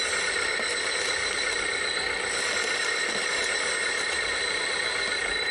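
Small electric motors and hydraulic pump of 1/14-scale RC construction machines running, a steady high-pitched whine with a few light clicks and rattles.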